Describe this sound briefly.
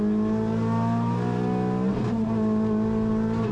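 Renault Clio rally car's engine heard from inside the cabin at full stage pace. The revs climb through the gears with quick drops at each upshift, and fall back repeatedly for lifts and downshifts before rising again.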